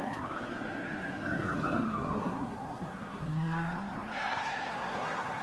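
Film soundtrack of a police car siren wailing down, then up and down again, over traffic and car engine noise. It cuts off suddenly near the end.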